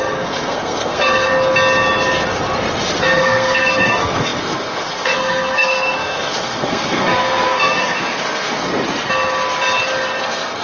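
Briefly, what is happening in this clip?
Santa Fe 3751 steam locomotive rolling slowly past.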